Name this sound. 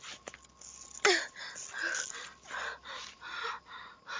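breathing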